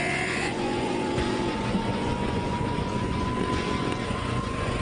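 Dirt bike engine running under way as the rider accelerates: its pitch climbs in the first second, then holds nearly steady, rising only slightly. Wind noise rushes over the on-board microphone.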